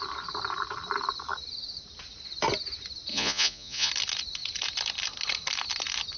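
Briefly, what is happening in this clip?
Crickets chirping steadily in fast pulses.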